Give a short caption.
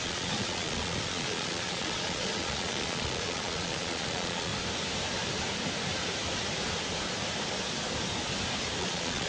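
Wide waterfall pouring over a rock ledge into a pool: a steady, unbroken rush of falling water.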